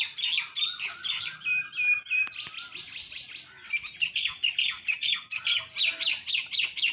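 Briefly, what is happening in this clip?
Small birds chirping in fast, dense runs of short high calls, several voices overlapping.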